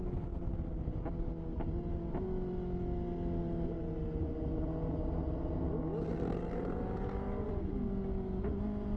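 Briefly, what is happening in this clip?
Kawasaki ZX-10R inline-four engine at highway speed, heard from the rider's seat with heavy wind noise.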